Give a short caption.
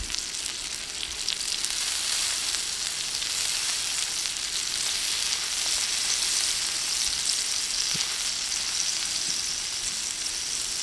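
Steak and eggs in bell-pepper rings frying on a hot stone slab.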